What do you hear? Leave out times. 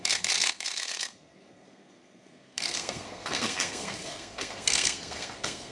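Irregular rustling and crinkling handling noise, as of wrapped packages being moved.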